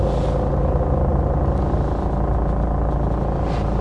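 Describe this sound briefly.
Engine of a Volkswagen Transporter van idling, a steady low hum heard from inside the cab.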